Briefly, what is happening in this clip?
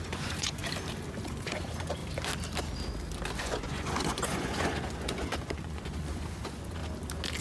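Deer eating from a hand at close range: quiet crunching and chewing, with scattered small clicks.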